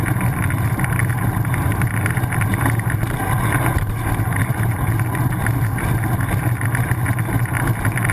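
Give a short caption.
Steady low rumble and wind noise of a road bike rolling along tarmac, heard through a camera mounted under the frame: tyre and road vibration with wind on the microphone.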